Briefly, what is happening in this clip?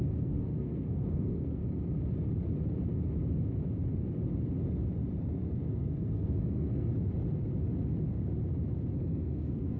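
Steady cabin noise of a jet airliner climbing after takeoff: the low rumble of the engines and rushing air heard from inside at a window seat, with a faint steady hum over it.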